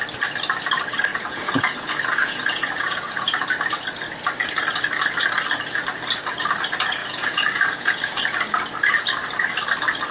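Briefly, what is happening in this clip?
Steady trickling and splashing of aquarium water: a dense, unbroken crackle of many small splashes.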